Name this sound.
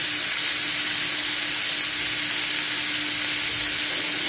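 frying fish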